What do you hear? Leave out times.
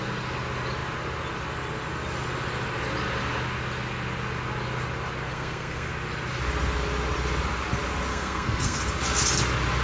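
Railway track tamping machine's engine running steadily with a low hum.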